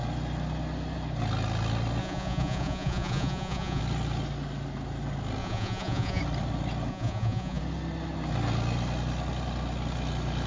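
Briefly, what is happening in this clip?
Caterpillar D8K bulldozer working.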